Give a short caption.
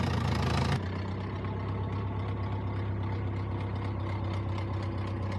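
David Brown 1200 tractor engine running steadily at idle.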